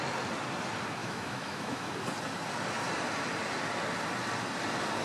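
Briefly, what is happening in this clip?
Steady background noise of city road traffic, even throughout with no distinct events.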